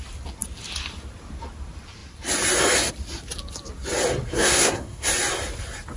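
A cloth rubbing over the washing machine's front panel around the door opening in several short wiping strokes, starting about two and a half seconds in.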